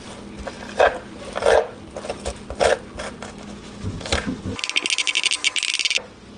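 Metal spoon scraping raw surf perch flesh off the skin on a wooden cutting board. A few separate scrapes come first, then a run of rapid scraping strokes lasting about a second and a half near the end.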